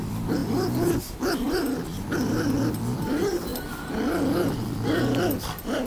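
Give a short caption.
Pugs growling in play while tugging a rope toy between them: a continuous run of rough, rumbling growls.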